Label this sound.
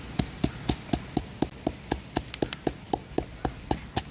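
knife chopping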